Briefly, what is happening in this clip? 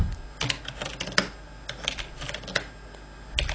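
Typing on a computer keyboard: quick clicking keystrokes in four short bursts with pauses between them, as a terminal command is entered.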